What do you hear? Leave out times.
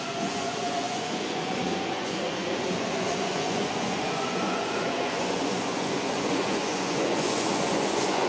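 Keikyu 1500 series (1700 subseries) electric train pulling away from an underground platform. The traction motor whine rises in pitch as it accelerates, under a growing rumble of wheels on rail that gets steadily louder as the cars pass.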